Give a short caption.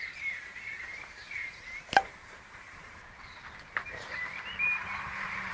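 Small birds chirping in quick, short high calls over faint outdoor ambience.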